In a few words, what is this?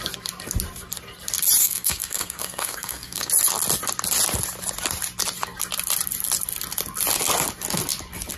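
card wrapper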